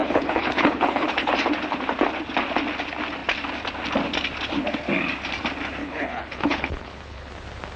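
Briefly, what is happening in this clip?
A troop of cavalry horses galloping.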